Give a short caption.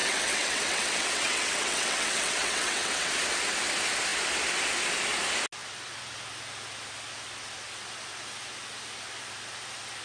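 Mountain brook cascading over rock ledges in small waterfalls: a loud, steady rush of water.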